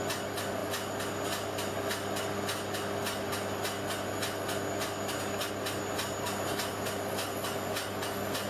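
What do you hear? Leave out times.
Truck-mounted water well drilling rig running steadily while it drills: an even machine drone with a low hum and a thin high whine.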